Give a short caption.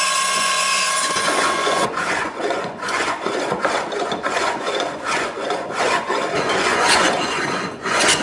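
Hand plane shaving a wooden table leg.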